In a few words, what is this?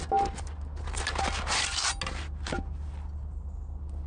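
canvas cloth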